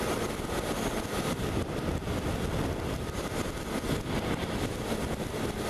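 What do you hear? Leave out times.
Steady wind rush and road noise on a Honda CBR600RR sport bike cruising at highway speed, about 75 mph, with the engine's steady drone under the wind.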